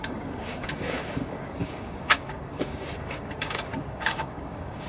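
Ratchet wrench clicking and clinking on the oil sump drain plug as the plug is tightened: a scattering of separate sharp metallic clicks, the loudest about two seconds in.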